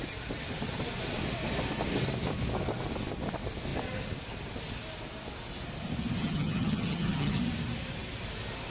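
Low rumbling ride noise as a Polytron Fox R electric motorcycle rolls slowly, mostly wind and road noise with no engine note, swelling louder about six to eight seconds in.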